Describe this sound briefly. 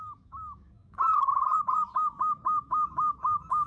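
Zebra doves (perkutut) singing: phrases of rapid staccato cooing notes, repeated one after another with short pauses between them.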